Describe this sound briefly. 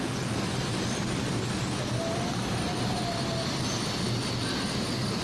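Steady rushing of a stream over a small waterfall, with a few faint bird whistles and chirps on top.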